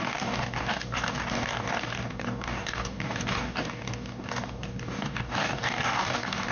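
Plastic freezer bag crinkling and rustling as it is handled, a steady run of small irregular crackles.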